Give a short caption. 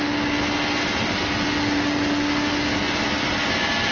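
Suzuki GSX-R600 inline-four engine at high revs, heard from on board over a rush of wind. Its pitch holds and climbs slowly.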